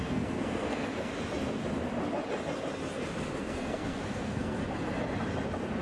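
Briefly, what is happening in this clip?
Intermodal freight train cars, trailers on flatcars and containers, rolling steadily past close by: a continuous loud noise of steel wheels running on the rails.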